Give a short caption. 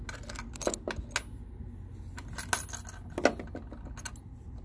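Scattered metal clinks and knocks from nuts, washers and bolts being handled while mounting a sign bracket.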